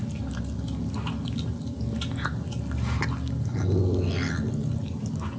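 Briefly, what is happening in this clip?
Cat eating wet food chunks in gravy: rapid wet licking, smacking and chewing clicks.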